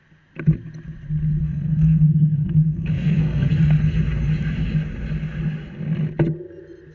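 Wind buffeting an action camera's microphone while moving along the road: a loud rumble that starts suddenly about half a second in, grows hissier in the middle and drops away near the end, over a steady low hum.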